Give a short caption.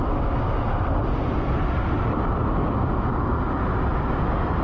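Steady rush of wind on the microphone with tyre and road noise from a Dualtron X Limited electric scooter riding at speed.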